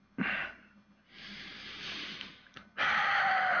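A man breathing audibly close to a microphone: a short sharp intake about half a second in, a longer softer breath out, then a loud heavy sigh in the last second.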